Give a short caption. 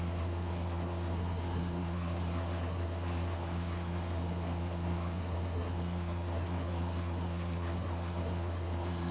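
Cessna 172's piston engine and propeller droning steadily in flight, a constant low hum with no change in pitch or power.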